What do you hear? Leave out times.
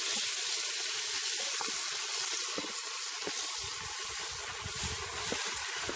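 Cow tail pieces frying in hot cooking oil in a pressure cooker pot: a steady sizzle with scattered pops and crackles.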